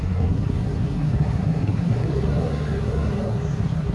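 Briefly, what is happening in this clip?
Motorbike engine running on the move, its pitch rising and falling again and again as it speeds up and eases off, over a steady rush of street noise.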